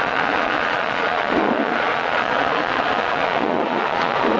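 Steady engine and propeller drone of a Diamond DA40 light aircraft in flight, heard inside the cabin.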